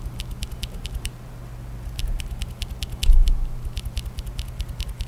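Outemu Sky tactile mechanical keyboard switch, bare with no keycap, pressed and released by finger: a run of light sharp clicks, a brief pause about one and a half seconds in, then a longer, quicker run of clicks. A dull low bump sounds about three seconds in.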